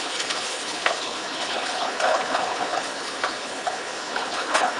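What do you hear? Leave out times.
Chopped onion frying in a pan.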